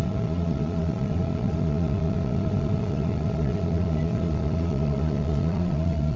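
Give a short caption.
Cabin noise of a Boeing 777-200 on approach: a steady low roar of engines and airflow.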